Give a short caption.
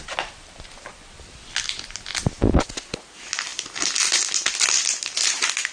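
A foil Pokémon booster pack wrapper, a counterfeit Sun & Moon pack, being torn open and crinkled by hand in a long run of dense crackling.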